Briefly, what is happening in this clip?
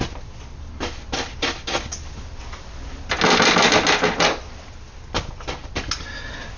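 Paintbrush tapping against a stretched canvas, stippling oil paint.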